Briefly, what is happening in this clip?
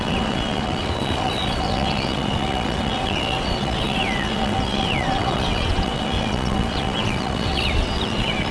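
Small songbirds chirping outdoors, many short calls over a steady hiss with a constant high-pitched whine underneath.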